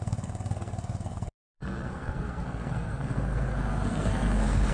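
A vehicle engine running, with a fast, even low pulse. The sound drops out completely for a moment just before one and a half seconds in, then comes back as a deeper rumble that grows louder toward the end.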